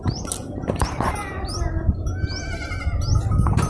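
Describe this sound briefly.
Goats bleating faintly.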